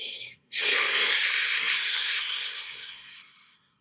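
A man breathing with effort: a short breath ends about half a second in, then after a brief pause comes one long, loud exhale of about three seconds that fades away.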